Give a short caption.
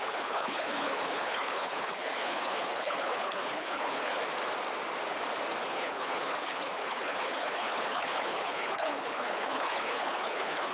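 Fast river running over rocks: a steady rush of flowing water, with a few short sharp clicks or knocks.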